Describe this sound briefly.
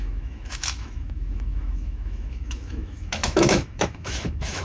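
Hand work on a plywood miter gauge fitted with a ceramic knob: scattered light clicks and knocks of wood and hardware being handled.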